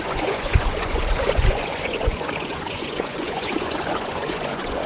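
River water flowing and rippling steadily past a wading angler, with a few low bumps in the first two seconds.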